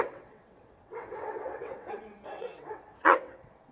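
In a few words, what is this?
dog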